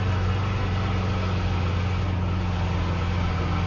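Lamborghini Veneno's 6.5-litre V12 idling steadily with a low, even tone.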